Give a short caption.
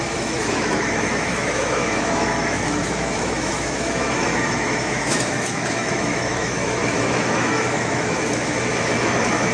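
VacMaster vacuum cleaner running steadily, with a couple of faint clicks.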